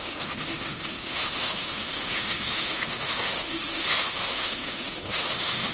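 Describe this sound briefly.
Plastic food-prep glove crinkling and rustling as a hand squeezes and crumbles pickled pork sausage in an aluminium pot.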